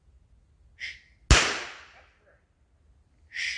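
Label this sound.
gunshot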